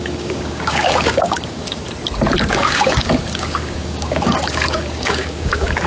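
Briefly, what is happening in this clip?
Canoe paddle strokes in calm lake water.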